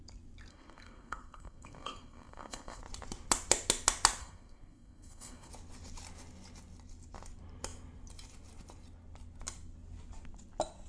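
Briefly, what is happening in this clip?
An oil-soaked mesh broth bag being squeezed and handled over a glass measuring cup.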